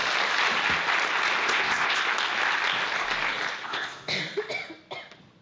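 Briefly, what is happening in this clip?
Theatre audience applauding, starting suddenly, holding steady.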